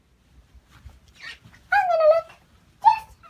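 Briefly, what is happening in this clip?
A young girl's high, wordless voice sounds in several short bursts with quiet gaps between, some gliding down in pitch.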